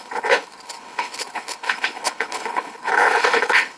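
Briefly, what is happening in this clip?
Fingernails picking and scratching at a cardboard advent calendar door.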